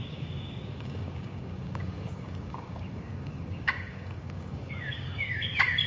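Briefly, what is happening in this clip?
Turkey calling.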